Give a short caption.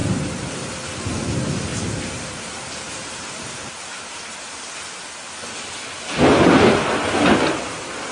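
Steady rain with thunder.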